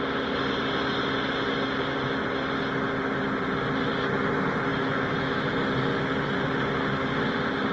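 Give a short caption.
Rotax 582 two-stroke twin of a Buckeye powered parachute running steadily.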